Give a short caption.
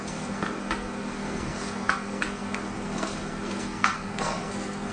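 Scattered clicks and knocks of a long cake knife and cake board against a granite counter as a sponge cake is trimmed and sliced into layers, over a steady low hum.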